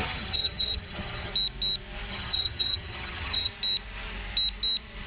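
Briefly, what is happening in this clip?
Drone remote-controller warning alarm.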